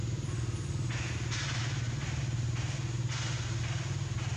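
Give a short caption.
An engine running steadily at idle, an even low hum.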